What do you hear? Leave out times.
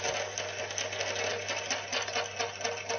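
Small metal lathe running while a 12 mm twist drill bores through an aluminium casting in the chuck: a steady motor hum under the cutting noise of the drill.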